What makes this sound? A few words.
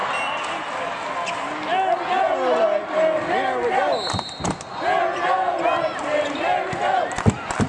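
volleyball game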